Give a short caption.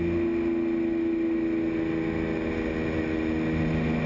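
Engine and pusher propeller of a Polaris flying inflatable boat (motorised hang-glider trike) running in flight.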